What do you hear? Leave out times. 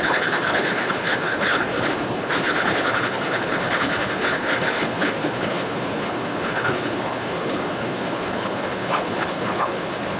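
Pencil scratching on paper in rapid short strokes as palm fronds are sketched.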